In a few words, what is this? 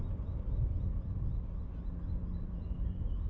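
wind noise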